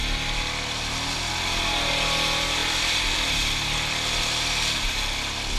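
Suzuki King Quad ATV engine running hard under load, its revs rising and falling, as the quad churns through deep mud and water.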